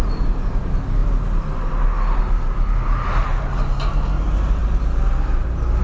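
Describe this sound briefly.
Inside the cabin of a 2003 Ford Fiesta Supercharged under way: its supercharged 1.0-litre engine running, with road rumble, the engine note rising and falling with speed.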